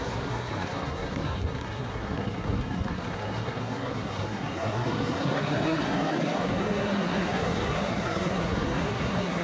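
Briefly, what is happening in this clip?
John Deere 5085E tractor's four-cylinder turbo diesel engine running as the tractor drives on gravel.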